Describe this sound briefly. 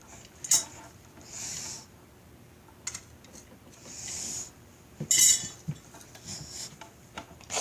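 Handling of a hard object up close: short scraping rubs and a few sharp clicks and clinks.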